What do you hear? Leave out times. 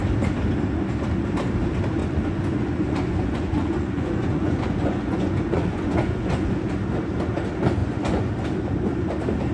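A passenger train carriage running with a steady rumble, heard from inside the coach, with its wheels clicking over the rail joints at irregular intervals.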